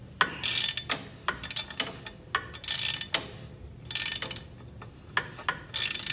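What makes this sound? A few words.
ratchet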